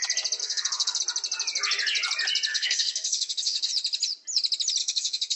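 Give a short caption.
Songbirds singing.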